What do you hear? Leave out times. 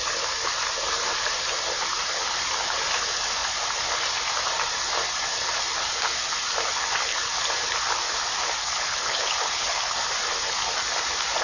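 Pork pieces browning in hot vegetable oil in a pot, sizzling steadily with a few faint crackles and pops.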